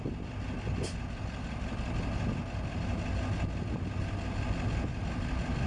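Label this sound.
bus engine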